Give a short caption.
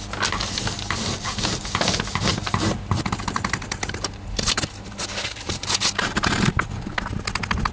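Bone folder rubbing and scraping over paper laid on lino in uneven strokes, with scattered clicks and taps, pressing air and excess acrylic gel medium out from under the label release paper for an image transfer.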